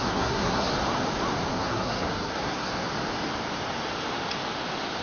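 Shallow ocean surf washing over sand, a steady rush of water.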